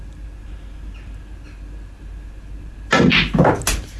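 Near-quiet room tone for about three seconds, then a snooker cue striking the cue ball and sharp clicks of snooker balls hitting each other on a small 6x3 table, a last sharp click near the end.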